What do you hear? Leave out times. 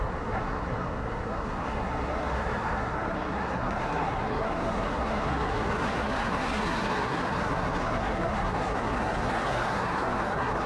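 Road traffic noise.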